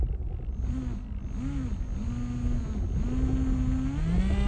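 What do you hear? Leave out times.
Wind rushing over the onboard camera of a Multiplex Easy Star RC plane.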